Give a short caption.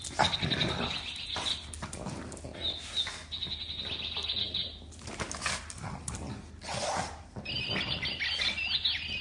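Pug chewing and shaking a plush frog toy, drawing long, rippling high squeaks from the toy's squeaker several times, with knocks as the toy is tossed and hits the floor.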